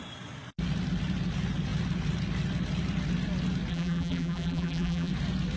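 Lamborghini V12 engine in a custom-built motorcycle, running loud and steady with a fast, even firing pulse. It comes in abruptly about a second in, cutting off the quieter sound of the Scania DS14 V8 diesel in a Fordson tractor.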